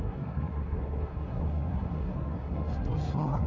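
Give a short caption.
Steady, low drone of a Toyota Land Cruiser Prado 150's 2.8-litre turbodiesel and its tyres on the road, heard inside the cabin while cruising at highway speed in top gear.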